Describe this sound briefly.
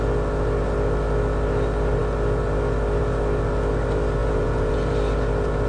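A steady, unchanging hum made of many tones.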